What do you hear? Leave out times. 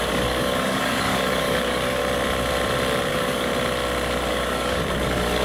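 15 hp Johnson-Evinrude outboard with its cowling off, running steadily in a test tank.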